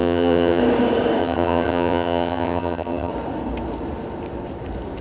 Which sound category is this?
Soundscapes > Urban